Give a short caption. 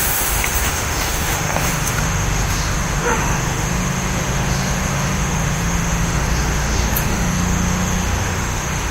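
Steady high-pitched insect drone.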